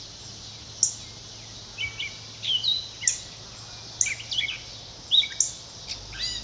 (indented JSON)
{
  "title": "Disc Golf Course, Mississinewa Lake State Recreation Area, Peru, IN, USA - Birdsong at Mississinewa Lake",
  "date": "2020-07-18 20:40:00",
  "description": "Sounds heard at the disc golf course, Mississinewa Lake State Recreation Area, Peru, IN 46970, USA. Part of an Indiana Arts in the Parks Soundscape workshop sponsored by the Indiana Arts Commission and the Indiana Department of Natural Resources. #WLD 2020",
  "latitude": "40.70",
  "longitude": "-85.95",
  "altitude": "236",
  "timezone": "America/Indiana/Indianapolis"
}